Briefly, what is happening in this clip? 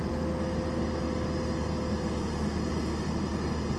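John Deere 310SJ backhoe loader's diesel engine running steadily under load while the backhoe digs soil, with a few sharp knocks from the bucket and boom.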